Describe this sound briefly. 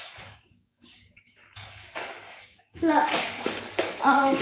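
Mostly a child's voice talking, in short bursts with pauses.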